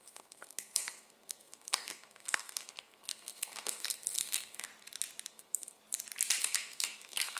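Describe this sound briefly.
Plastic candy wrapper crinkling and tearing as a pack of chewy sweets is opened and a wrapped piece unwrapped, in irregular runs of crackles.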